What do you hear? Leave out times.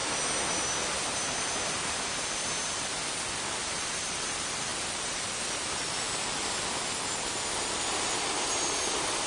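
Turbomeca Astazou gas turbine running steadily on a test bench.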